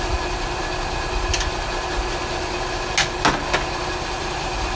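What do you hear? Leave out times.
Steady mechanical hum of running machinery, made of several held tones over a low rumble.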